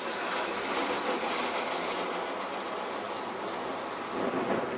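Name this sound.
tram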